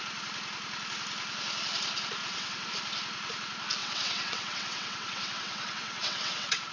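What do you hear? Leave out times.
Small engine running steadily, the drive motor of a concrete mixer.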